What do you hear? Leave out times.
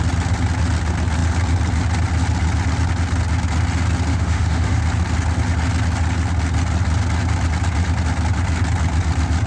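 Bristol Hercules 14-cylinder sleeve-valve radial aero engine running steadily on a test stand, with a loud, even low drone.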